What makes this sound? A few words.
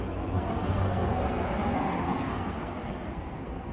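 road traffic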